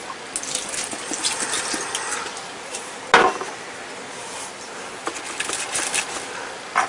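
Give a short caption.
Liquids poured from bottles into a clay pot, with sharp clinks of glass and ceramic scattered through.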